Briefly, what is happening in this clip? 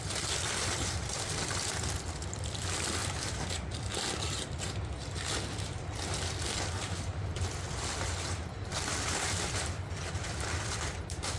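Aluminium foil crinkling and rustling in irregular bursts as it is peeled open and pushed back by hand.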